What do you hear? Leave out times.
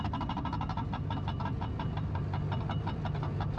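Caterpillar D3 dozer's diesel engine running.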